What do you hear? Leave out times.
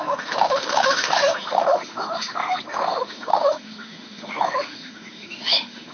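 Domestic pigeons cooing faintly.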